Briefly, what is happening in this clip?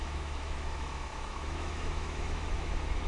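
Small motorbike engine running at low speed along a sandy dirt track.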